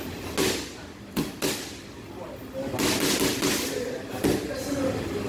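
Gloved strikes smacking into training pads held by a trainer: single hits, a quick combination of four about two and a half seconds in, then two more.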